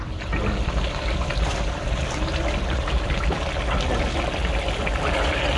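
Buffalo curry bubbling and crackling in a metal wok over a wood fire, with a ladle stirring. A sharp clink comes right at the end.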